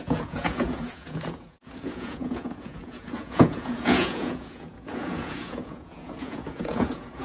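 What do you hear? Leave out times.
A cardboard shipping box being opened by hand: packing tape slit and torn, flaps pulled back and an inner carton slid out. The result is a run of irregular cardboard scrapes, rips and rustles.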